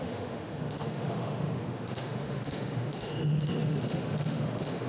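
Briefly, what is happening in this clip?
Computer mouse clicking.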